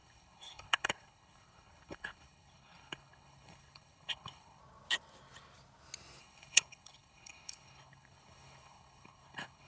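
Irregular light metallic clicks and taps, about a dozen, from a small pick tool and fingers working at the fuel lift pump of a John Deere 4840 diesel injection pump, the sharpest about half a second in and about six and a half seconds in.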